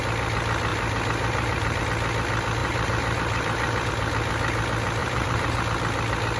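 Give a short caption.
1993 Ford F250's 7.3-litre IDI V8 diesel idling steadily, warming up after a cold start.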